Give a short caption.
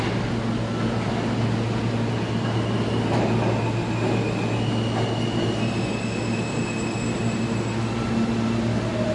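R160 subway train pulling into the station.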